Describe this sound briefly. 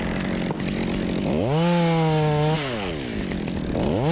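Top-handle chainsaw idling steadily.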